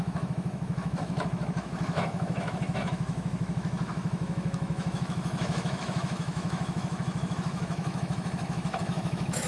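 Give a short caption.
Engine running steadily with a fast, even low pulse.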